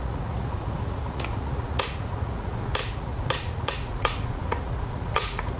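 Ratchet wrench clicking in short, single sharp clicks spaced irregularly, some half a second apart, as the small bolts of a BMW M20 engine's camshaft seal housing are run in. A steady low hum runs underneath.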